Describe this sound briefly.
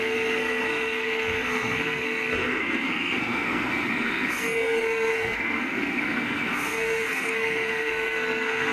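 Greenlee 690 vacuum/blower fishing system's motor running at full speed, working: a loud, steady whine over a rush of air.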